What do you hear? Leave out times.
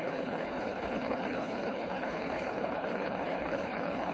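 Steady road and wind noise inside a police car driving at high speed on a highway.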